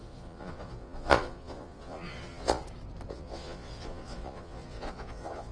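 Plastic housing of a Beam Serenity power brush nozzle being pressed back together by hand: two sharp clicks about a second and a half apart, with lighter handling taps around them.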